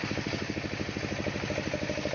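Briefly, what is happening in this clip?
Engine-driven bench circular saw ripping boards of waru wood.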